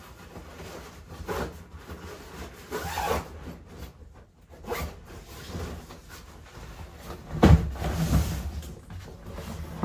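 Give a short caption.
Handling and rustling noise: camera gear and fabric being moved and rubbed, broken by irregular dull thumps and a few sharp clicks.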